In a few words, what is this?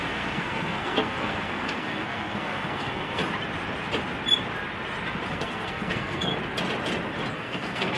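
truck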